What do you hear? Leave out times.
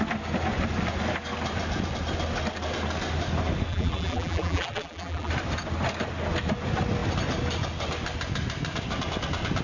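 Diesel engines running steadily at close range: a Komatsu PC200 hydraulic excavator working beside an idling Mitsubishi Fuso Canter dump truck, with a constant low hum and occasional knocks.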